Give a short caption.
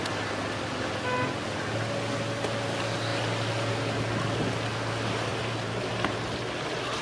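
Steady wind and rippling river water.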